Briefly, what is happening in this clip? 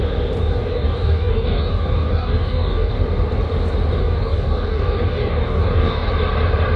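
A steady, loud engine drone with a deep low hum and a faint wavering whine above it.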